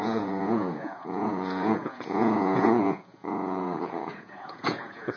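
Dachshunds growling in play while tugging on a plush toy in a tug-of-war: long, wavering growls in stretches of a second or two, broken by short pauses, and fading near the end.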